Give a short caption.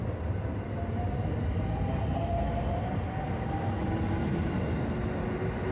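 JR Central 313 series 0-subseries electric multiple unit departing: the traction motors give a whine that rises in pitch as the train gathers speed, over the rumble of the cars rolling past.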